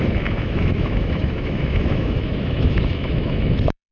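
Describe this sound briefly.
Mountain bike riding down a dry dirt trail, heard from a camera on the rider: a rumble of wind on the microphone mixed with the rattle of tyres over gravel and roots.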